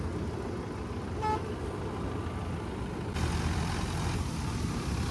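Tractor diesel engine running with a steady low rumble. A brief horn toot sounds a little under one and a half seconds in, and the engine noise grows louder and brighter a little past halfway.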